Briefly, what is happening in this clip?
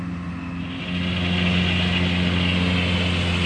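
Massey Ferguson WR9980 self-propelled windrower running steadily as it cuts a standing crop, a continuous engine drone.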